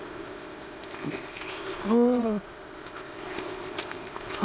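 Shallow stream running over stones, a steady rush of water, with two drawn-out voiced exclamations from a man, about two seconds in and again near the end.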